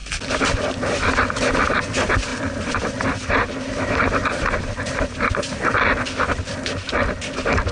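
Footsteps crunching through snow in an irregular walking pattern, with panting breaths.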